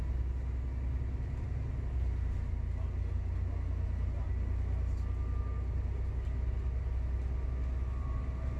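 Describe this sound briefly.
Cabin noise inside an Alexander Dennis Enviro400 MMC double-decker bus running at motorway speed: a steady low rumble of engine, tyres and road.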